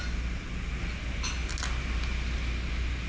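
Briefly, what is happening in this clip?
Hurricane wind and heavy rain: a steady low rumble under an even hiss of rain, with scattered sharp clicks and raps on the screen enclosure.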